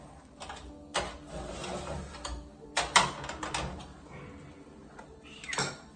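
Irregular clicks and clacks of kitchen handling as a roasted pork shoulder is shifted about on a metal wire rack, with about eight separate knocks.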